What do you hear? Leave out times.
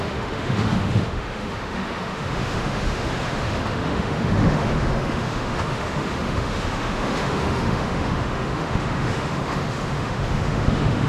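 Sea surf washing and breaking against shoreline rocks in slow surges, with wind buffeting the microphone.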